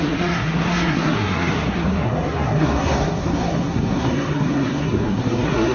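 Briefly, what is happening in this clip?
Dirt-track race car engines running at speed on the oval, a loud continuous drone whose pitch keeps rising and falling.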